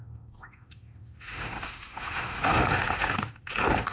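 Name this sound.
plastic sack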